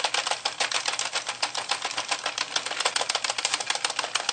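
Sentro 22-needle plastic circular knitting machine being hand-cranked: a steady, rapid run of plastic clicks as the needles are driven around the ring knitting a row.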